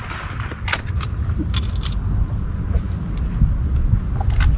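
Steady low rumble of wind on the microphone, with one sharp click about a second in and a few fainter clicks after it.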